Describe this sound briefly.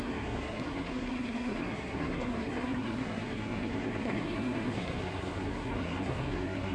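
Tractor engine running steadily as the tractor drives.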